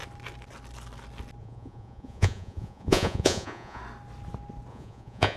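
Knife cutting through the crisp crust of a baked pizza in pala, the crust crackling and crunching; then a few sharp crunches, the loudest a pair about two and a half seconds in. A faint steady tone hums underneath.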